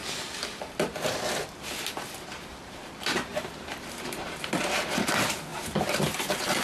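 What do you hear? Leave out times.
Small cardboard box being opened by hand: the packing tape on its top slit, cardboard rubbing and scraping, and the flaps pulled open, with a few sharp knocks as the box is handled.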